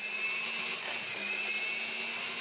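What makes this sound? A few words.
juicer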